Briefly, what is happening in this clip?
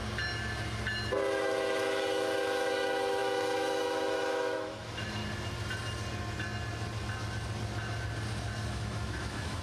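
CSX diesel freight locomotive's multi-chime air horn sounding the grade-crossing signal: long, long, short, long, with the final blast the longest. Under the horn, the lead diesel locomotives run at a steady low rumble and the coal hopper cars rumble along the rails as they pass.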